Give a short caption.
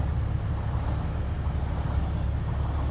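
Heavy diesel truck engine idling: a steady low rumble.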